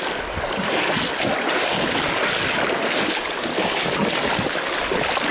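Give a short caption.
Fast, shallow river water rushing, with irregular splashing and wind buffeting the microphone.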